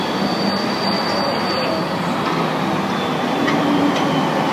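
Steady background hiss with no distinct sounds in it.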